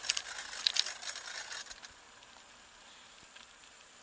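Bicycle rattling and clicking as it is ridden along, the noise dying down about two seconds in to a quiet hiss.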